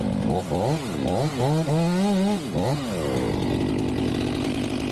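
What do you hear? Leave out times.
Stihl MS 500i fuel-injected two-stroke chainsaw running at high revs, cutting into the base of a conifer trunk.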